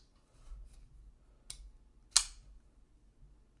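Metal clicks from a titanium frame-lock folding knife being worked open and shut to test for blade play after a pivot adjustment: a sharp click at the start, a smaller one a little later, and the loudest about two and a half seconds in, with faint small ticks between.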